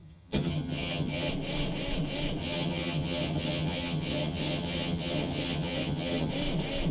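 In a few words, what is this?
tractor engine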